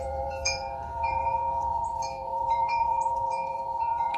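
Chimes ringing: several long tones held and overlapping, with higher short notes coming and going, and a few faint clicks.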